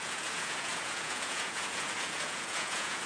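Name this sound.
rain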